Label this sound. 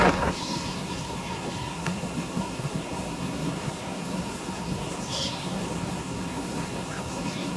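vehicle engine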